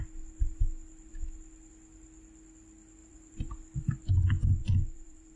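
A few clicks near the start, then a quick run of computer keyboard keystrokes about three and a half seconds in, over a steady low electrical hum.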